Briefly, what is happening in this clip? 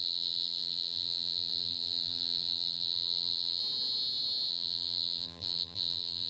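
A cicada calling.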